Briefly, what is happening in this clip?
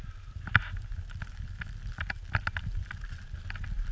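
Skis running through deep powder, heard as a muffled low rumble that swells and eases through the turns, with sharp knocks and clicks at irregular intervals.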